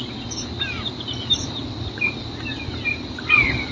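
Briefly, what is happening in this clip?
Wetland ambience: small birds giving many short, falling chirps.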